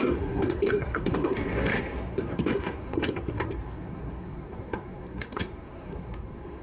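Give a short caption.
Sharp metallic clicks and taps as the chrome headlight and its mounting screws are handled and fitted into the headlight bucket with a screwdriver.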